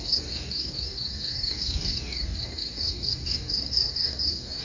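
Crickets chirping faintly in a steady, even rhythm, about four chirps a second.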